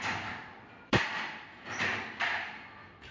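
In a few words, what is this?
metal stud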